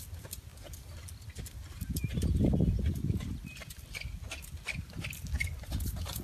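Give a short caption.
Horse cantering on a longe line, its hooves beating repeatedly on sandy arena footing.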